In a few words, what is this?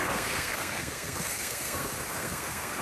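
wind and surf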